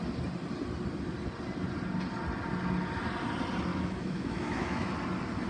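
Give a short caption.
Union Pacific freight train of tank cars rolling past, a steady rumble of wheels on the rails.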